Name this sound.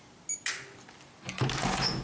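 door lock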